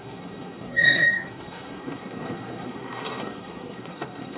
Užpaliai, Lithuania, inside of old farm
Grand wind play inside of old farm building